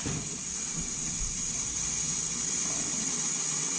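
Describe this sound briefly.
Compressed air and water rushing through the heater core and its hoses as the cooling system is blown out.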